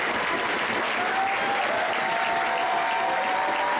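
Crowd applauding, a steady dense clapping, with a few long high tones over it from about a second in.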